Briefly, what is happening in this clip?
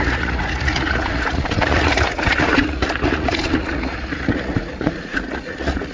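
Mountain bike ridden along a dirt trail: steady tyre noise, with the bike's frame and chain rattling and clattering over bumps many times.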